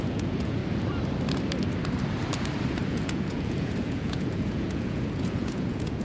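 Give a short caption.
Small wood campfire crackling with sharp, irregular pops over a steady outdoor hiss.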